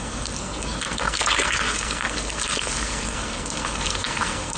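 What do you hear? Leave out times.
Hands sloshing and splashing through shallow muddy water while groping in the mud by hand for fish.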